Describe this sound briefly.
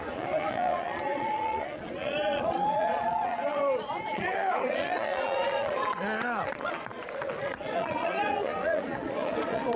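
Spectators chattering: many voices talking at once and overlapping.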